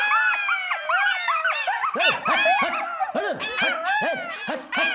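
A pack of golden jackals howling together, many overlapping wails sliding up and down in pitch, breaking into shorter, quicker yips from about halfway.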